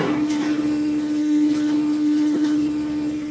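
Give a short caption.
Newspaper printing press running.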